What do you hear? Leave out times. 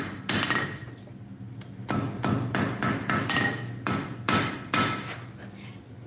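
Hand hammer striking hot iron on a steel anvil.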